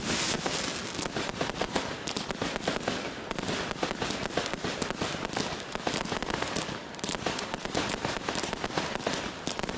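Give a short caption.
Aerial firework shells bursting and crackling in a dense barrage: a rapid, unbroken run of bangs and crackles with no pauses.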